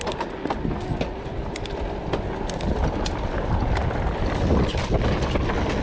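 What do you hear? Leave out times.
Specialized Turbo Levo e-mountain bike riding down a rocky dirt singletrack: tyres crunching over loose stones and the bike rattling and knocking over bumps, with wind rushing over the action camera's microphone.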